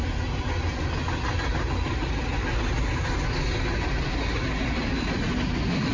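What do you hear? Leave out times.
Diesel-hauled freight train passing, with locomotive engine sound and steel wheels rolling on rail.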